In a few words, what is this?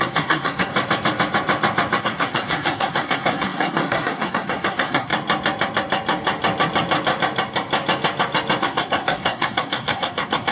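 hydraulic breaker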